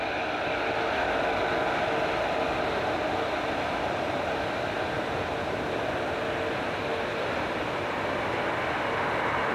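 Airbus A380's jet engines running as it lines up on the runway for takeoff: a steady rush of engine noise with a faint hum.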